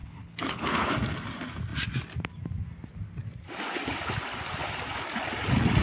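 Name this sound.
fish splashing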